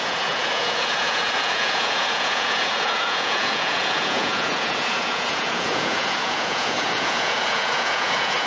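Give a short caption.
Class 66 diesel-electric freight locomotive passing close by, hauling a container train.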